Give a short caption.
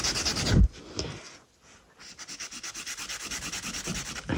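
A 180-grit hand nail file rasping in quick back-and-forth strokes along the side wall of a gel nail extension, shaping it straight.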